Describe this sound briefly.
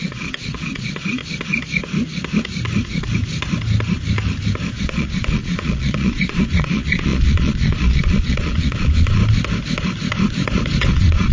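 Wooden bow drill being worked to start a fire: the spindle rubbing back and forth against a wooden fireboard in steady, rapid strokes with a faint squeak.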